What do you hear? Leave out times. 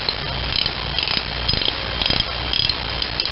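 Socket ratchet clicking in short, quick runs as a 10 mm socket backs off the rocker arm nuts on a GM 3.4L V6, loosening them to free the pushrods.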